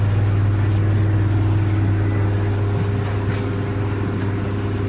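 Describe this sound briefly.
Aquarium equipment humming steadily at a low pitch.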